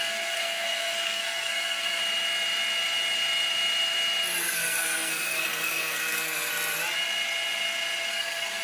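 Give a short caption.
TOS FN20 milling machine dry face-milling a small part with a Tungaloy face mill: a steady multi-tone machine whine.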